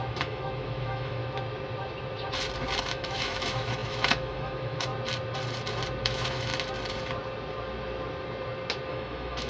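Stick (arc) welding on a steel chair frame: the electrode's arc crackling and sputtering in irregular bursts, heaviest from about two to six and a half seconds in, over a steady low hum.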